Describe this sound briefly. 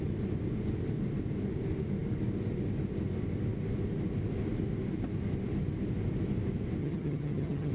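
Steady in-cabin noise of a Boeing 777 on approach: the deep rush of airflow past the fuselage and the drone of its GE90 turbofan engines, with a faint steady hum above it.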